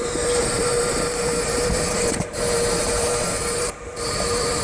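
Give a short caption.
Laser marking machine engraving a part turned in its rotary chuck.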